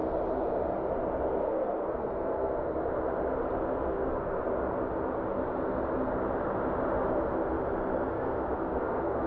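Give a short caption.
Lockheed C-130 Hercules turboprop engines running steadily: a constant, unchanging drone with a stack of steady propeller and engine tones.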